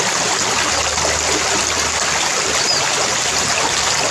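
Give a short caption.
Shallow stream running over rocks: a steady rush and trickle of water.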